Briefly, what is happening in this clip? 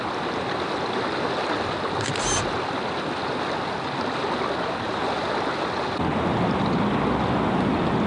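Steady rush of shallow water flowing over a rocky streambed.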